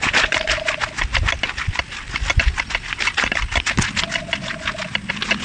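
Footsteps crunching and rustling through grass and leaves on foot, a quick irregular crackle of small snaps. Two faint steady tones, each about a second long, come in about half a second in and again past the middle.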